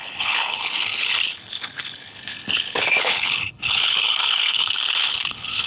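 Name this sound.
toy car motor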